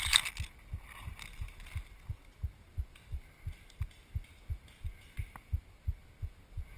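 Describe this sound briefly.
Paintball marker firing rapidly at close range.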